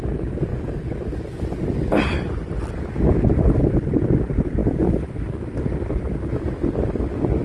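Low, uneven rumbling background noise, swelling a little about two and a half to four and a half seconds in, with one brief sharper sound about one and a half seconds in.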